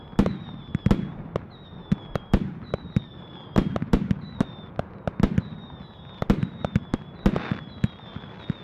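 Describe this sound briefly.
Fireworks going off in rapid succession: sharp bangs one after another, many with a short, high, falling whistle.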